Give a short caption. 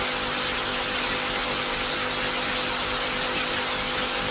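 Steady hiss with a constant hum.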